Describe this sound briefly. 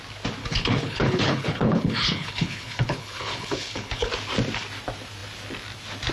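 Leather shoes being handled and put on.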